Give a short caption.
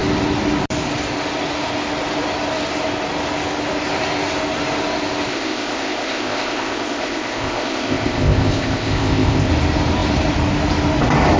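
Steady mechanical hum of station escalators and machinery in a glass-walled airport people-mover station.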